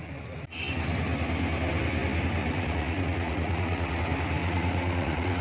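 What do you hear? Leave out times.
Fire engine's engine idling close by.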